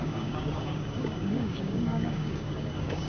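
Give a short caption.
Indistinct voices, not clearly words, over a steady low hum, with a faint steady high tone.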